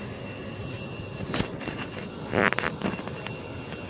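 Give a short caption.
Regional jet's rear-mounted turbofan engines running at taxi power, a steady whine over a low rush, as the plane rolls past. A few short sharp knocks.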